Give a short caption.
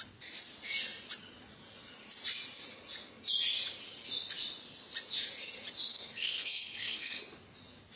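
Lovebirds chirping and squawking: repeated short, high-pitched calls.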